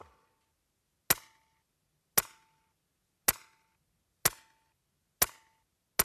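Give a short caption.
Daystate Red Wolf .22 PCP air rifle firing slugs.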